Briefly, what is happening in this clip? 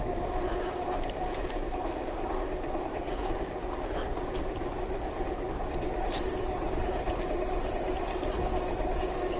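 Alba 500-watt e-bike conversion motor whining at a steady pitch while riding, with a low rumble underneath.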